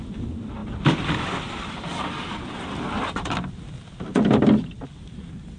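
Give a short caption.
A plastic ice-fishing sled and hard gear cases being handled at a pickup's tailgate.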